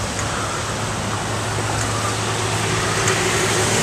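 Steady traffic noise from a nearby highway: a continuous rush with a low hum, growing slightly louder toward the end.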